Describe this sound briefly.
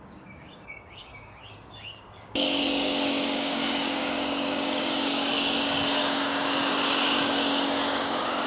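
A few faint bird chirps.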